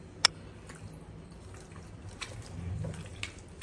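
One sharp click about half a second in, then faint, soft wet squelching and ticking as a hand kneads raw chicken pieces in a curd-and-spice marinade in a bowl.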